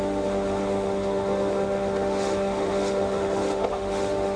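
Electric hand planer running steadily, shaving the outside of the wooden hog down to the bevel taken from the mould so the garboard plank will sit.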